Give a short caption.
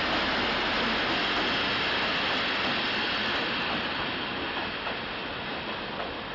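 Taiwan Railway freight train passing close along the platform.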